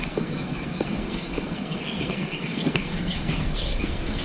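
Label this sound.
footsteps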